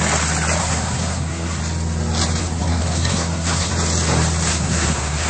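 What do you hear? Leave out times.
Cat compact track loader's diesel engine running steadily under load while its forestry mulcher head grinds through brush and palmettos, a steady low engine drone under a hiss of shredding, with a few sudden cracks.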